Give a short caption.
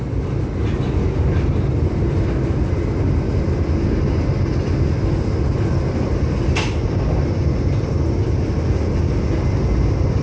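Grand Central Class 180 Adelante diesel-hydraulic multiple unit running.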